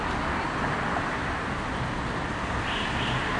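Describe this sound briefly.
Steady city street traffic noise: cars running on the road in an even, continuous wash of sound, with no single vehicle standing out.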